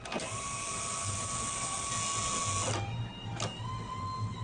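AKAI GX-F31 cassette deck's tape transport mechanism working: a click as it engages, a steady motor whir for about two and a half seconds that stops abruptly, then another sharp mechanical click.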